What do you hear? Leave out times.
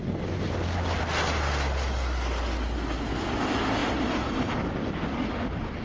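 Lockheed C-130H Hercules's four Allison T56 turboprop engines and propellers on a low pass, a low propeller drone under a loud roar that swells as it passes close, with the drone falling in pitch as the aircraft goes by and climbs away.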